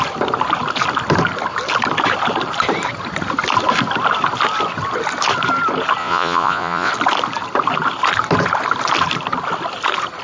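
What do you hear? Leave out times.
Kayak paddling on a lake: water splashing and dripping off the paddle and lapping against the plastic hull, many small irregular splashes over a steady wash of water.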